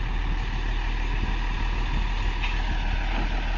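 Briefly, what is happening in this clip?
The diesel engine of a railway utility track vehicle (UTV) running steadily at idle: a constant low hum with no change in speed.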